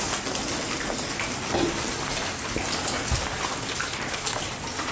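A single sharp knock a little under two seconds in, over faint steady noise with scattered small ticks, and a softer low thud a second and a half later.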